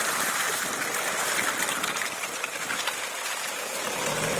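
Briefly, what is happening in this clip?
Toyota Hilux pickup driving up a muddy rutted track, its engine working under load and its tyres churning through mud.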